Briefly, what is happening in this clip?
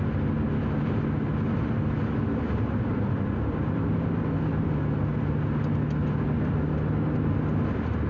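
Steady road and engine noise of a car driving on a highway, heard from inside the car.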